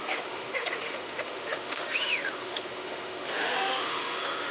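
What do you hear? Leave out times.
Paper pattern and fur pieces rustling and being handled on a worktable.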